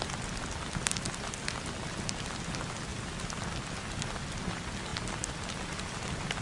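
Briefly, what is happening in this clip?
Steady rain ambience mixed with a crackling fireplace.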